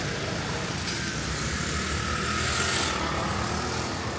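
A motor vehicle passing close by, a steady low engine rumble with tyre hiss that fades about three seconds in.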